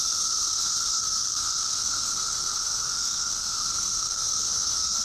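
Chorus of Brood X periodical cicadas: a steady high-pitched drone with a fainter, lower droning tone beneath it, starting suddenly at the very beginning.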